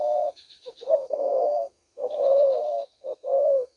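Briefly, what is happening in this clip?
Spotted doves cooing.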